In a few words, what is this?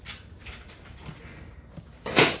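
kitchen utensils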